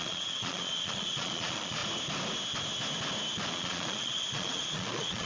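Two jet trucks' turbine engines running at the start line with afterburners lit: a loud, steady rush with a high whine over it.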